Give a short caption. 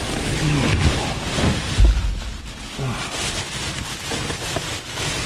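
Plastic trash bags and food packaging crinkling and rustling continuously as a gloved hand rummages through them, with a few low thumps as items shift.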